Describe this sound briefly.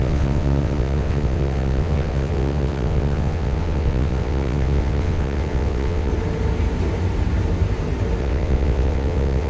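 Bombardier Innovia C801 rubber-tyred light rail train running, heard from inside the car: a steady low rumble of the ride, with a motor whine that glides up and down in pitch a few times.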